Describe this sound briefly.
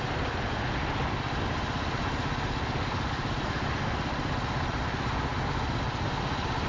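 Royal Enfield Meteor 350's single-cylinder engine running steadily while riding at town speed.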